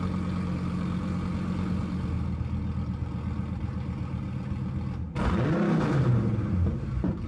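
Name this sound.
car engine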